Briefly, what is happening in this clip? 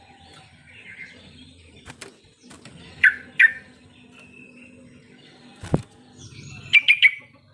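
Yellow-vented bulbul (trucukan) calling.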